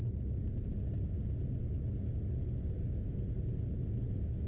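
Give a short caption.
Scania truck driving steadily along a snowy road, heard from inside the cab: an even, low rumble of the diesel engine and tyres.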